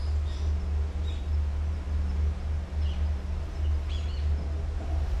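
Small birds chirping in scattered short calls over a steady low rumble.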